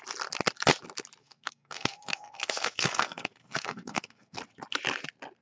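Foil wrapper of a 2018 Panini Impeccable football card pack being torn open and crinkled by hand: a dense run of irregular crackles and crunches with brief pauses.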